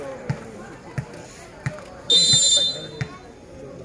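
Referee's whistle blown once, a short shrill steady tone lasting about half a second, a little past the middle. Before it come a few sharp thuds, evenly spaced, like a ball bouncing on the court, with faint voices around.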